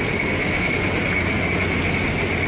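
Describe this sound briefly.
Garden-scale live-steam train behind a coal-fired Accucraft K28.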